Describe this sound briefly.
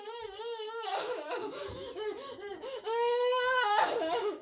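A young girl crying and wailing, her voice high and wavering.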